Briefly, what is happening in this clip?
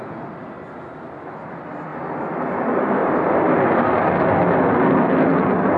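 Jet noise of a Eurofighter Typhoon's two Eurojet EJ200 turbofans during a display flight.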